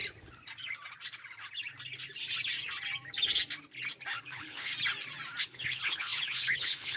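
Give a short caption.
A flock of budgerigars chirping, with many birds calling over one another without pause in a dense run of quick, high chirps and warbles.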